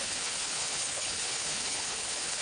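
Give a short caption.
Steady background hiss, with a few faint clicks as the work is adjusted in a four-jaw lathe chuck with a chuck key.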